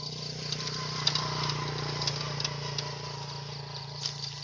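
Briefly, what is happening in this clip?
Insects trilling steadily at a high pitch in rapid, even pulses.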